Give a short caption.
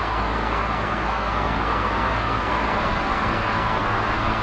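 Electric fan running steadily, a constant whirring rush of air with a low hum.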